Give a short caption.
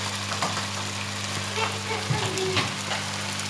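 Chicken frying and sizzling in a karahi, with a few light knocks of the wooden spatula against the pan over a steady low hum.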